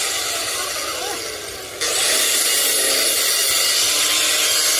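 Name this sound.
metalworking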